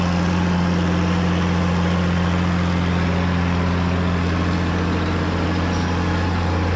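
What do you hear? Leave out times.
Large farm diesel engine running under steady load.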